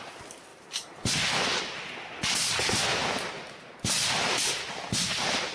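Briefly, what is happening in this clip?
Heavy small-arms fire in a firefight.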